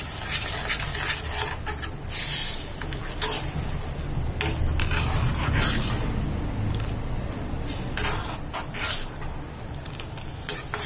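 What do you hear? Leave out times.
Steel ladle stirring a thin gram-flour and potato gravy in a stainless steel kadai.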